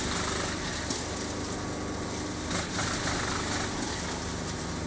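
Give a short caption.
Pezzolato PTH 1000/1000 E drum wood chipper, driven by an electric motor, chipping wood: a dense, irregular crackle of splintering wood over the machine's steady hum.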